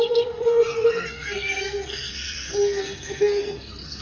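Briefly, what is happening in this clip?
Forest birdsong: many birds chirping and singing over one another.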